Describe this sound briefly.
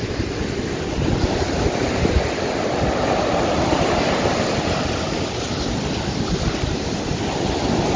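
Heavy surf breaking and washing up a sandy beach in a steady rush, with wind buffeting the microphone in a low rumble.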